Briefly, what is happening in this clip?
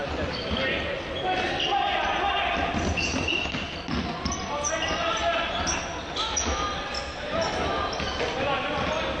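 Indoor ultimate frisbee game: players calling and shouting to each other across an echoing sports hall, with running feet thudding on the wooden court floor.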